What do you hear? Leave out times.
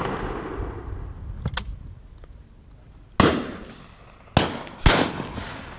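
12-gauge shotguns firing at driven birds.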